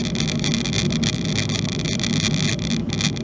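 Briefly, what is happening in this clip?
A car driving along a dirt road mixed with a little asphalt, with a steady low road rumble and the rattly hiss of tyres on the loose surface.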